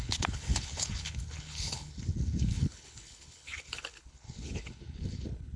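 Handling noise: gloved hands lifting a cut slice of ballistic gelatin off a wooden table, with rustling, low rumble and scattered soft knocks. The knocks are loudest a little past one and a half seconds in.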